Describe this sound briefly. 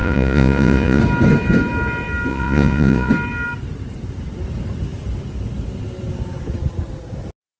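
Matangi electric multiple unit running past over a level crossing, wheels clicking over the rail joints, while the crossing's warning bell rings steadily.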